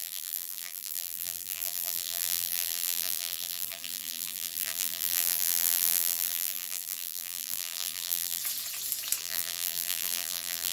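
Dried red chillies and spluttered mustard seeds frying in hot oil: a steady sizzling hiss with scattered small crackles and pops. This is the tempering stage, with the chillies going into the oil after the mustard has popped.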